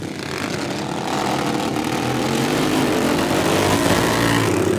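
Several racing lawn mowers running at speed, their small engines overlapping. The sound swells over the first couple of seconds as the pack comes closer, then stays steady.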